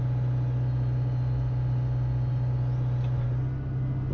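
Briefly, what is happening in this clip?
Hyundai excavator's diesel engine running steadily under hydraulic load as the grapple saw handles a stump, heard from the cab as a loud, even low hum.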